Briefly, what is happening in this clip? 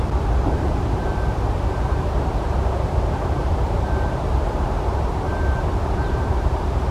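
Steady low outdoor rumble, even and unbroken.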